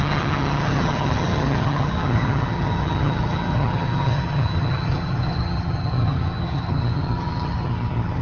bookstore, Breite Str., Köln, Deutschland - advertising, rotating
sound of a rotating advertising, entrance of a bookstore, Köln
(Sony PCM D50, Primo EM172)